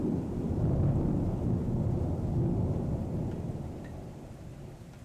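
Thunder rumbling: a low rolling rumble that swells about half a second in, then dies away over the last few seconds, with rain hissing steadily underneath.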